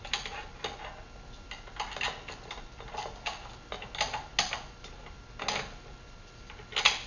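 Irregular metallic clicks and taps as a metal sweeper handle arm and its bolts and washers are fitted together by hand, with a quick cluster of louder clicks near the end.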